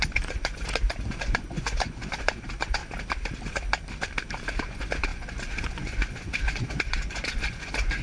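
Pony's hooves striking a wet, muddy track in a steady rhythm, heard from the rider's helmet.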